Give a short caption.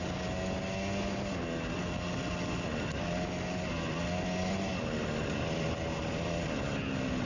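Two-stroke dirt bike engine running under way, the revs rising and falling as the throttle opens and closes.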